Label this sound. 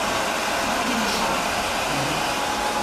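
hair dryer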